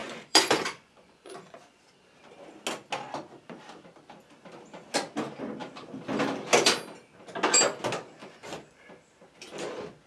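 Irregular scraping, rubbing and clicking of small hand tools on a spark plug as its electrode gap is spread out and checked with a gauge, with a sharp click near the end.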